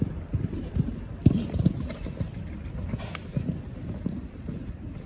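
Horse hooves thudding dully on a sand arena as a horse is ridden at a trot, an uneven run of low thuds, the loudest about one and a half seconds in.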